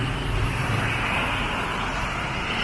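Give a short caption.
City street traffic: a motor vehicle passing.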